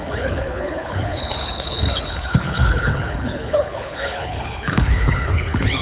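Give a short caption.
Indoor volleyball play in a large gym: players calling out, a few sharp thuds of the ball being struck, and short squeals of sneakers on the court floor, all echoing in the hall.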